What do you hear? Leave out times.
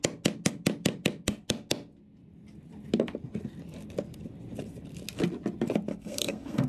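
Bosch corded jigsaw cutting through wooden floorboards.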